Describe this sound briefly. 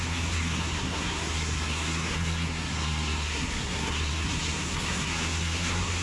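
Snogo truck-mounted snow blowers running under load while casting snow: a steady, loud engine drone with a deep hum.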